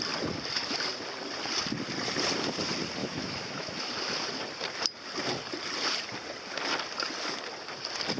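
Wind buffeting the microphone over water rushing and slapping against the hull of a small sailing dinghy under way, with a single sharp click about four and a half seconds in.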